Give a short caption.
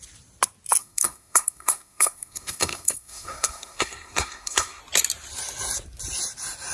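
A large bushcraft knife working dry wood for fire-lighting. A run of sharp knocks comes first.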